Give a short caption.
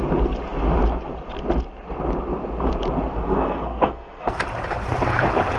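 Wind buffeting the microphone of a board-mounted GoPro, with the rush and splash of whitewater as a surfboard rides a wave.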